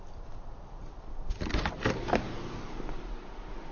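A door latch clicking and a door opening with a few knocks about halfway through, over a steady low rumble of wind on the microphone.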